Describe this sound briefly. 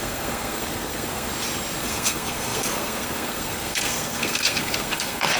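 Plastic model-kit sprues clicking and clattering as they are handled and set down on a cutting mat.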